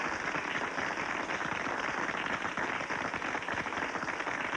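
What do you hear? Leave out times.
Audience applauding, a dense and steady clapping.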